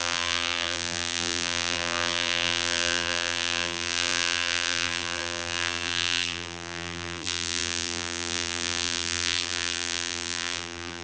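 Loud steady hiss, like a jet of air or spray, that stops about six and a half seconds in, starts again a second later and fades out near the end, over a steady machine hum.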